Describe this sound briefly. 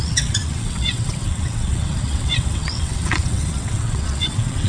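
Outdoor ambience: a steady low rumble with many short, high chirps of small birds scattered through it.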